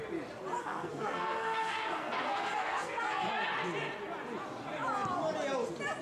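Indistinct chatter: several people talking over one another, with no single clear voice.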